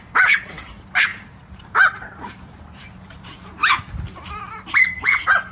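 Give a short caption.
Small Pomeranian-type dogs yapping.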